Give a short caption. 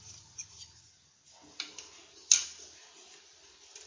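Hard plastic parts of a mini 4WD kit clicking and tapping as they are handled on a table.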